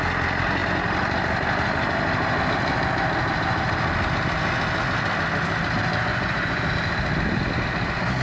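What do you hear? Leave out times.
Scania V8 truck engines idling steadily, a low even rumble with no revving.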